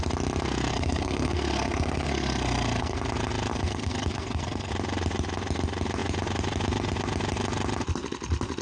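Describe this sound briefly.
Microcosm M25 model four-stroke sideshaft hit-and-miss gas engine running, a rapid train of small exhaust pops and mechanical ticking.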